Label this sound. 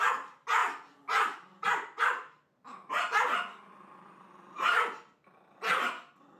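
dog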